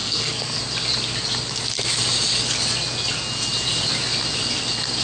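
Cat chewing raw meat from a bowl: faint, soft chewing and smacking clicks, with one louder click about one and a half seconds in.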